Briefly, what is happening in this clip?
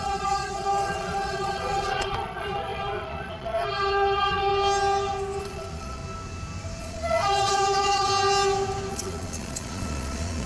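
Air horn of an approaching Philippine National Railways diesel locomotive, several notes sounding at once as a chord: a long blast.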